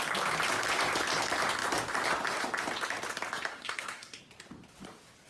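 An audience applauding: dense clapping that dies away about three and a half to four and a half seconds in.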